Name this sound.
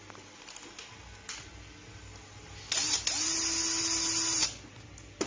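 electric screwdriver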